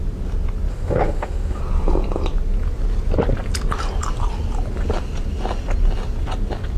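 A person chewing a large mouthful of sea snail meat close to a lapel microphone, with scattered short clicks and crackles, the sharpest about one and three seconds in.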